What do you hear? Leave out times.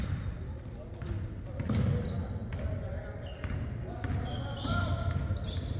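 Pickup-style basketball game in a large echoing gym: the ball bouncing on the hardwood floor, short high sneaker squeaks, and players' voices calling out over the hall's low steady hum.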